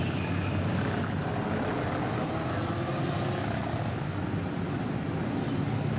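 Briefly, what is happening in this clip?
A stream of cruiser motorcycles riding past one after another, their engines and exhausts running loud and overlapping without a break.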